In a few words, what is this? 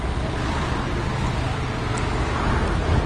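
vehicle horn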